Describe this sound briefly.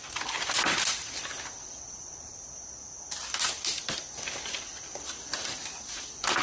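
Rustling and crinkling handling noises broken by several sharp snaps.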